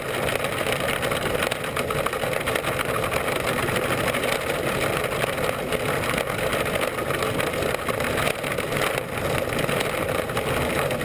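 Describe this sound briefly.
Mini Sprint racing car's engine running at racing speed, heard from on board: a loud, steady engine noise that hardly changes.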